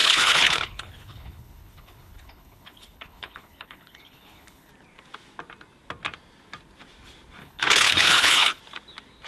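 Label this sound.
impact wrench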